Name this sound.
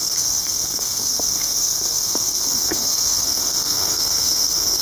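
insects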